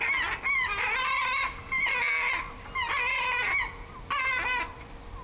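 Herring gulls calling loudly during an aggressive squabble, a rapid run of harsh repeated yelps in several overlapping bursts that stop about four and a half seconds in.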